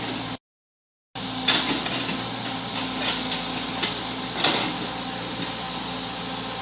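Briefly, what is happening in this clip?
Hitachi crawler excavator's diesel engine running steadily under load while it digs out a ditch, with scattered knocks and clanks from the bucket and arm.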